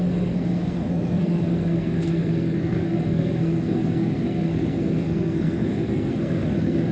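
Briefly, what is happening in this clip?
Steady cabin rumble inside a Boeing 737-800 airliner, with a constant low engine hum under it.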